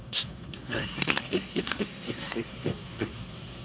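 Male hamadryas baboon grunting in a rapid run of short grunts, about five a second, agitated. A brief hissing burst comes just before the grunts start.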